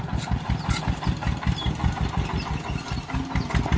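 A small engine idling steadily, with a rapid, even beat.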